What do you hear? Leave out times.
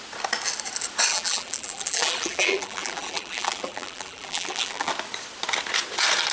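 Small cardboard blind box handled and opened by hand: scattered taps, clicks and scrapes of cardboard and its flaps, with a few sharper clicks.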